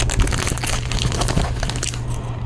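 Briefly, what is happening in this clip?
Foil wrapper of a Magic: The Gathering set booster pack being torn open and crinkled by hand, a steady run of sharp crackles.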